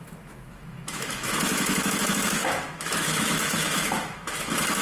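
Sewing machine stitching fast in three runs separated by brief pauses, starting about a second in, while top-stitching a folded-over fabric edge.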